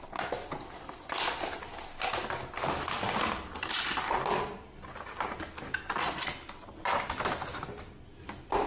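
Cardboard box and moulded plastic packaging tray being handled as the box is opened and the tray slid out. An irregular run of scrapes, rustles and clicks, with the loudest handling noises a little after a second in, near the middle and near the end.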